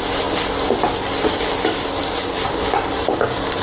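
Fried rice sizzling in a hot nonstick pan as a wooden spatula stirs and turns it, with a few sharp taps of the spatula against the pan.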